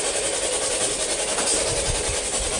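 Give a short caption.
Steady low hiss with a faint hum: quiet room tone and microphone noise.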